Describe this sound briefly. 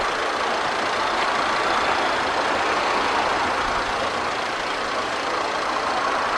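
Steady running noise of an idling vehicle engine, even and unchanging.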